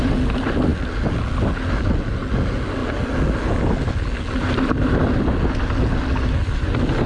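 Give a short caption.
Wind buffeting the microphone of a camera on a mountain bike riding down rough dirt single track, with scattered knocks and rattles from the bike over the trail.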